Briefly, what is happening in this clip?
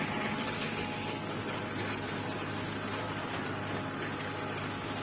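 New Holland TL95 tractor's diesel engine running steadily as it pulls a seed drill across the field.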